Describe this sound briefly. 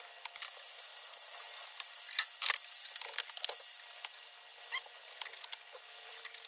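Fast-forwarded workshop sounds of a computerized sewing machine being serviced: scattered clicks and knocks of hands and tools on the machine's parts, pitched up by the speed-up.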